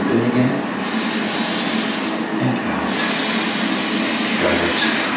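A woman breathing hard through a surgical face mask while bracing for a piercing needle: one long, loud hissing breath about a second in, then fainter heavy breathing.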